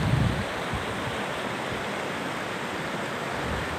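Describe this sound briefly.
Shallow mountain stream rippling over stones: a steady rush of running water, with a few brief low thumps on the microphone.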